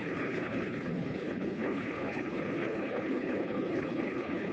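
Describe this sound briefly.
Soundtrack of news footage of a DC-10 crash landing, played through the hall's loudspeakers.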